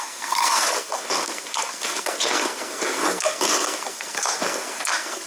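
Crunching and chewing of Maltesers, malted-milk chocolate balls soaked in cold milk, in a run of irregular crisp bites close to the microphone.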